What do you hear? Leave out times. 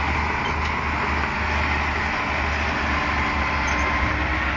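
Heavy diesel earthmoving machinery working, with a continuous deep engine rumble under load.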